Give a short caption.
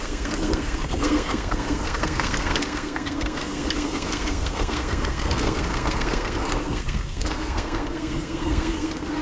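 Mountain bike descending a loose dirt trail at speed: wind rushing over the microphone and tyres rolling on dirt, under a steady buzzing tone.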